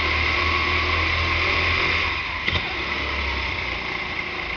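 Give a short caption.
Racing go-kart engine running hard through a lap, its note rising and falling with the throttle through the corners. Two brief sharp knocks stand out.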